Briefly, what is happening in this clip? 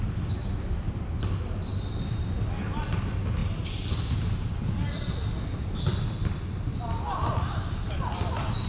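Indoor volleyball play in a large echoing hall: frequent sharp ball hits and bounces, short high squeaks, and indistinct players' voices over a steady low rumble.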